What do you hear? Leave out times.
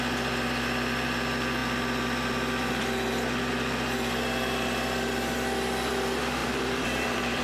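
Kubota L4701 compact tractor's four-cylinder diesel engine running at a steady speed close by while its front-loader grapple picks up logs.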